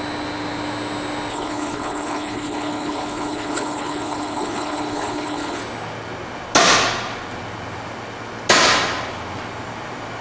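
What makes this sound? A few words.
screw feeder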